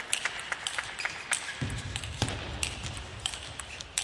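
Table tennis ball clicking off bats and the table: many sharp, irregular ticks. A low rumble joins from about two seconds in, with one louder knock about halfway through.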